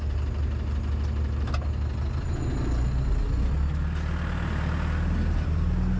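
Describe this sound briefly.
Diesel engine of an LKT forestry skidder running in first gear, its revs dipping and rising several times as it works.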